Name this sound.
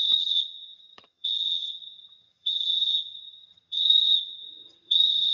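whistle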